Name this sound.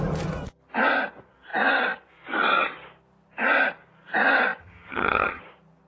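wild animals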